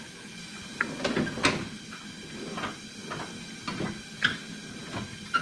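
Scattered light knocks and scrapes as a new spin-on oil filter is turned onto its threads by hand, the canister brushing the engine and nearby parts.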